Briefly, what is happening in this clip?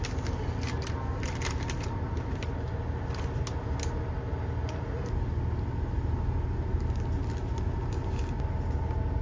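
Steady low hum of the Noto Railway train's diesel engine heard inside the passenger cabin.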